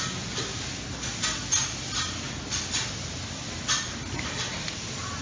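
Steady buffet-room background noise with a low hum, broken by scattered light clinks of metal serving tongs and dishes.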